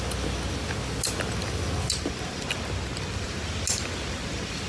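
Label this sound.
rooster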